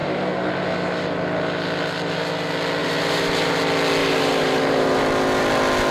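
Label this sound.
drag boat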